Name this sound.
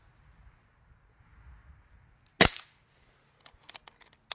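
air rifle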